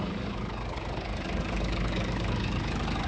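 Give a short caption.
Scania R truck's diesel engine idling steadily.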